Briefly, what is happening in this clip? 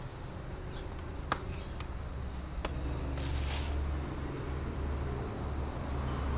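Steady high-pitched drone of insects, unbroken throughout, over a low rumble, with scattered sharp knocks and taps.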